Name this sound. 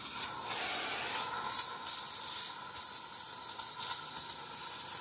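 power tool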